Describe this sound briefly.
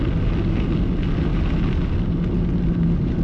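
Steady wind noise buffeting the microphone of a camera on a fast-moving bicycle, with the rolling rumble of the tyres on a gravel trail.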